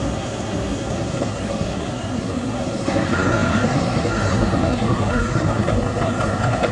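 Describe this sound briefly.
Diesel engines of heavy earthmoving machines (articulated dump trucks, wheel loaders and a bulldozer) running on sand.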